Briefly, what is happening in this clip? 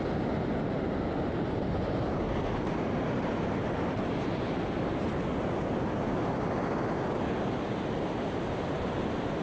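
Steady wash of ocean surf.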